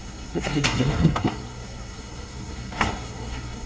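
Thumps and rattling knocks from a chinchilla leaping about against a cardboard wall and a wire cage. A cluster of knocks with deep thuds comes about half a second in and lasts about a second, and a single sharp knock follows near the three-second mark.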